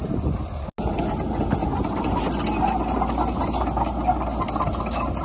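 Diesel engine of heavy earthmoving machinery running steadily with a low rumble, broken by a momentary cut to silence about half a second in.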